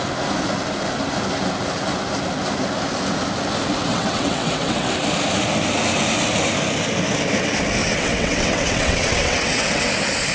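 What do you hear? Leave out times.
Small firework ground fountain hissing steadily as it sprays a jet of sparks.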